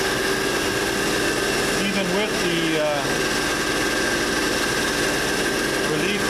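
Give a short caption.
Vacuum hold-down pumps of a CNC router table running, a constant machine drone with a steady hum.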